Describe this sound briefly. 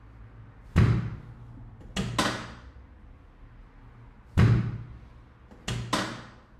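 Chiropractic drop table's sections dropping under the chiropractor's thrusts on the lower back: seven loud clacks with short ringing tails, the third and fourth and the last two in quick pairs.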